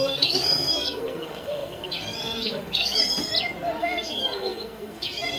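Caged European goldfinch singing: a series of short, high twittering phrases of quick gliding notes, one after another.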